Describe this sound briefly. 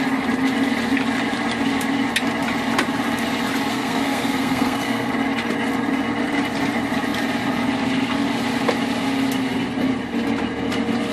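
Fishing boat machinery running with a steady hum, with scattered sharp knocks and clicks over it.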